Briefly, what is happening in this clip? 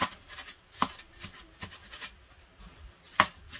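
Cleaver slicing a red bell pepper on a bamboo cutting board.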